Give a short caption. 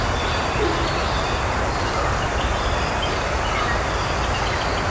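Outdoor ambience: a steady low rumble and hiss.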